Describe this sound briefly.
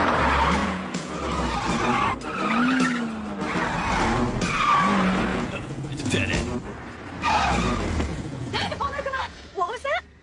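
Car-chase soundtrack: car engines revving and tyres skidding.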